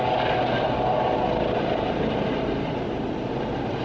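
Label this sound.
helicopter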